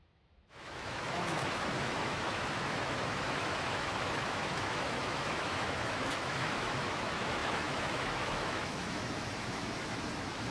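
Rushing mountain creek: a steady, even hiss of flowing water that comes in about half a second in and drops a little near the end.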